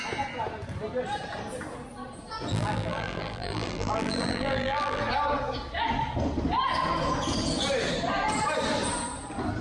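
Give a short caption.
Futsal ball kicks and bounces echoing in a large indoor hall, with players calling out.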